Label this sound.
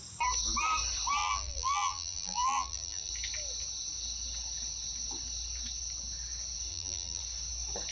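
insects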